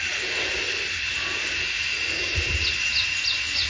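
Outdoor garden ambience: insects droning steadily at two high pitches, with a bird giving four quick descending chirps about three seconds in.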